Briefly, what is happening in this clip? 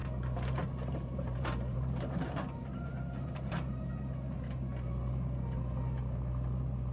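Diesel engines of a John Deere tractor and a JCB backhoe loader running steadily.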